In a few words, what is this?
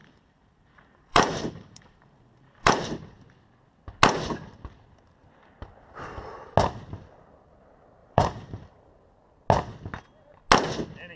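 rifle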